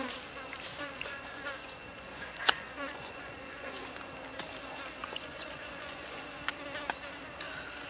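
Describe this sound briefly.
Knife cutting garlic and spring onions on a wooden chopping board: scattered sharp taps of the blade on the wood.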